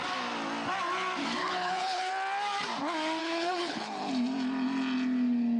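Porsche 911 rally car's flat-six engine at racing speed. The note breaks and jumps several times as it changes gear and lifts off into a hairpin, then it holds a long, hard-revving pull out of the corner. The sound cuts off suddenly at the very end.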